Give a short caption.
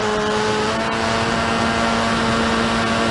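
Electric motor and pusher propeller of an FX-61 flying wing heard from its onboard camera.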